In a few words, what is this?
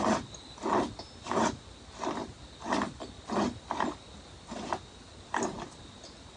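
chainsaw crankshaft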